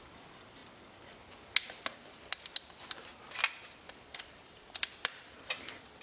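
Sharp plastic clicks and snaps of wiring-harness clips being pried off their mounts and the harness being handled on an engine, about a dozen irregular clicks.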